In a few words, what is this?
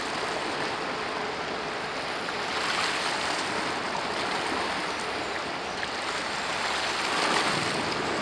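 wind and water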